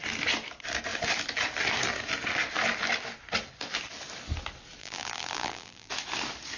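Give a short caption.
Brown paper parcel wrapping being crinkled, rustled and torn open by hand, in repeated bursts with crisp crackles, and a few dull knocks of the package against the table.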